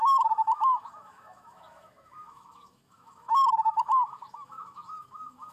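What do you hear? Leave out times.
Zebra dove (perkutut) singing.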